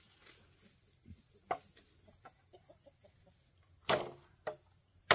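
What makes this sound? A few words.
wood blows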